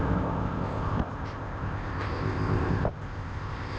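A green artificial-grass floor mat being shaken out, with two sharp smacks about two seconds apart as it is snapped and beaten. Steady outdoor rumble underneath.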